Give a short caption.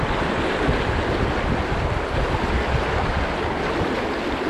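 Fast river water rushing over stones in a riffle, with wind rumbling on the microphone.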